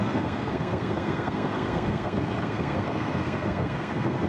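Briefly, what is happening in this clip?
Yamaha Serow 250's single-cylinder four-stroke engine running at a steady, even speed while riding, with an unchanging engine note over a rushing noise.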